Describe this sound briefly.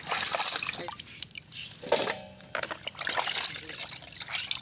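Water splashing and trickling as raw chicken pieces are swirled by hand in a plastic bucket of water and lifted out dripping, with scattered clicks and a few sharper knocks.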